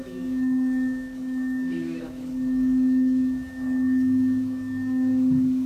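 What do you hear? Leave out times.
Red frosted crystal singing bowl being played by circling a mallet around its rim, ringing one low sustained tone with fainter higher overtones.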